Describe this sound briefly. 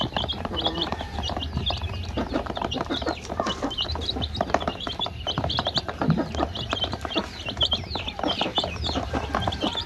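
A brood of chicks peeping continuously in many short, high chirps, with small pecking taps on a plastic basin as they eat crumbled feed.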